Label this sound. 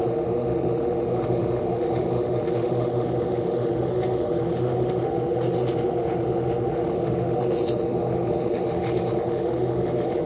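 hummingbird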